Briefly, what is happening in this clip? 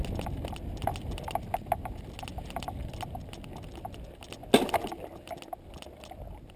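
Mountain bike ridden along a dirt forest trail: a steady rumble of tyres and wind with irregular clicks and rattles from the bike over the rough ground.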